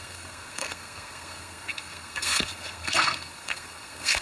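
Trading cards being slid and flicked off the stack one by one, giving several short, faint papery swishes and clicks.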